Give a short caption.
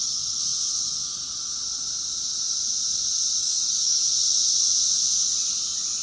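Chorus of thousands of 17-year periodical cicadas singing together: a steady, eerie drone made of a high hissing whine over a lower, steadier tone.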